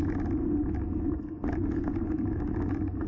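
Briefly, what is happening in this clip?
Hardtail mountain bike ridden fast down a rough dirt trail, heard through a handlebar-mounted GoPro: a loud, steady rumble of wind and vibration, with the tyres on dirt and frequent clicks and rattles from the bike over roots and stones.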